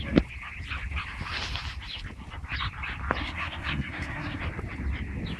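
Border collie puppies making many short, high, faint whines and yips as they play. There is a single knock about half a second in.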